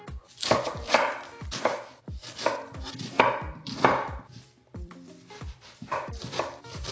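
Kitchen knife chopping a white onion on a wooden cutting board: an irregular run of sharp knocks of the blade on the board, several a second, with a short lull about four and a half seconds in.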